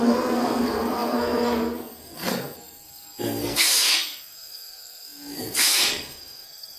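CNC router at work: a pitched machine whine for about a second and a half as the spindle moves across, then short hissing cutting bursts about two seconds apart as the spindle bores into the bassoon's body tube.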